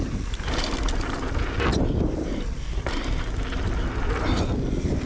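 Wind buffeting the camera microphone over the rolling sound of mountain bike tyres on dirt, during a run through dirt jumps. The noise swells and fades about once a second.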